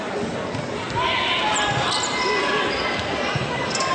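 Indoor volleyball arena: a steady crowd din with shouts, and the sharp slaps of a volleyball being served and played as a rally starts on set point.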